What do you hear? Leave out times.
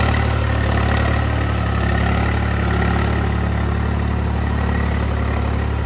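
Swaraj 735 FE tractor's three-cylinder diesel engine running steadily while it works a field with a rear tillage implement.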